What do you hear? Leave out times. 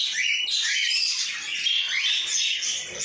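Many small caged pet birds chirping and chattering at once: a dense, unbroken stream of quick, high calls.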